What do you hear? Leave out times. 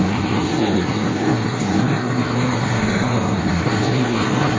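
Steady street traffic noise from passing cars.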